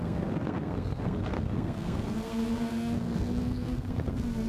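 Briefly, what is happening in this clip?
3DR Iris+ quadcopter's electric motors and propellers giving a steady hum, heard close from its onboard camera as it hovers. The pitch wavers as the motors adjust and dips briefly a few times, with wind rushing over the microphone.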